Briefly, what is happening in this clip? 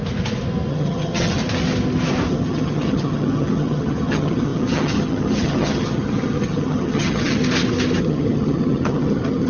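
Steady motor hum from a running Pit Boss Copperhead pellet smoker, with scattered clicks, clatter and rustling as its door is opened, the racks handled and aluminium foil crinkled.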